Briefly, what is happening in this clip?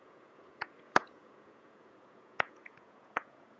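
A knife cutting thin rounds off a small brinjal held in the hand, with a few short, sharp clicks as the blade goes through.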